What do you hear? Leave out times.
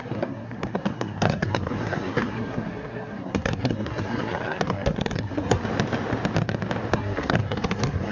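Fireworks display: shells bursting without pause, many sharp crackles close together over continuous low booming.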